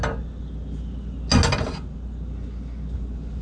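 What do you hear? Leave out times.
Frying pan knocking and clinking against a gas stove's cast-iron grate as it is handled.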